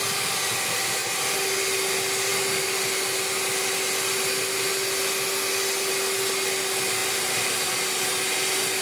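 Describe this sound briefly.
Mondial Prática 400 W stand mixer running at a steady speed, its beaters whisking eggs and sugar into batter, with a steady motor whine.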